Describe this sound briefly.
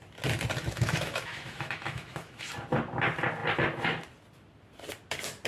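A deck of oracle cards shuffled by hand.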